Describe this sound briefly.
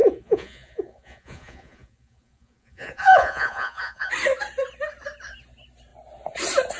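Laughter.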